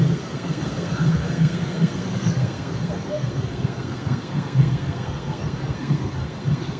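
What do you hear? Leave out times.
Steady city traffic noise heard from an open-sided elevated walkway.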